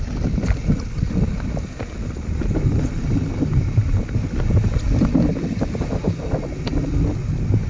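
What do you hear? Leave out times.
Mountain bike rolling fast down a rocky dirt singletrack: constant wind buffeting the microphone over the tyres' rumble and the bike's irregular rattles and knocks over rough ground.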